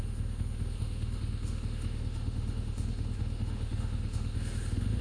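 Motorcycle engine idling, a steady low pulsing run that gets slightly louder near the end.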